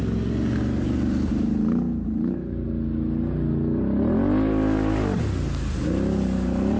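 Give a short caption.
Can-Am 1000 ATV's V-twin engine revving up and down again and again as it is ridden hard through mud.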